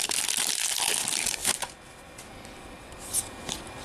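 Baseball card pack wrapper being torn open and crinkled by hand, a dense crackly rustle for about the first two seconds. Then it goes quiet apart from a few faint rustles as the cards are handled.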